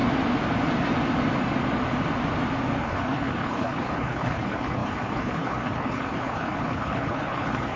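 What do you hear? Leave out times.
The rolling rumble of a freight train's wheels on the rails, fading slowly and evenly as the tail end of the train moves away.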